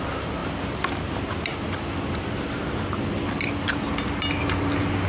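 Metal fork and spoon clinking and scraping against a ceramic plate while eating, a handful of sharp clinks, the loudest about one and a half seconds in and again a little past four seconds in.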